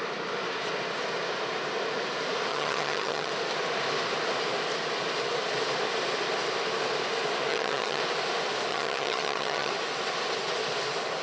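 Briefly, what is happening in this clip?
Electric multiple unit running past on the line and fading away.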